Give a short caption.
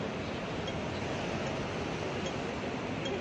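Hong Kong pedestrian-crossing audible signal over steady street traffic noise.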